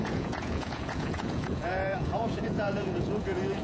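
A man's voice speaking into a handheld microphone, over a continuous rough background noise.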